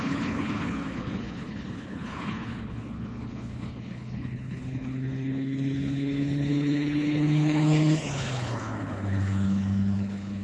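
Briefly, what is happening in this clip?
A motor vehicle's engine running.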